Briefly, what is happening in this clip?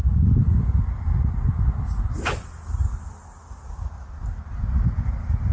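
Wind buffeting the microphone throughout.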